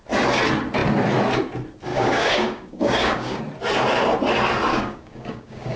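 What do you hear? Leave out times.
Dado plane cutting a dado across the grain in repeated strokes, about six, each a scraping burst of the iron taking a thick shaving, with short pauses between them.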